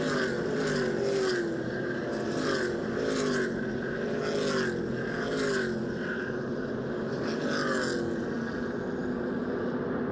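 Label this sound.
race car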